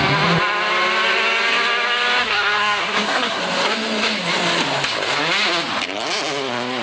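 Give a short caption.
Rally cars driven hard, one after another: engines revving up and dropping back through gear changes, with tyre squeal. The sound changes abruptly several times as one car gives way to the next.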